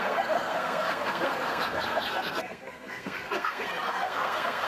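Audience laughing together, a dense mass of many voices that drops away briefly a little under three seconds in, then picks up again.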